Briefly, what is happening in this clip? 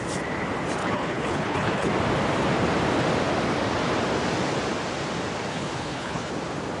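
Ocean surf breaking and washing up a sandy beach.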